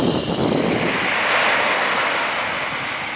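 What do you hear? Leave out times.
Amphibious assault vehicles' engines droning as they swim, with water churning around their hulls.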